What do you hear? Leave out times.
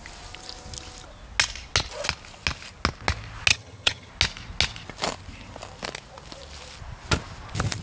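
Wooden stakes being driven into the ground.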